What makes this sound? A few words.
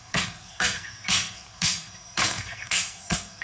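bamboo chopping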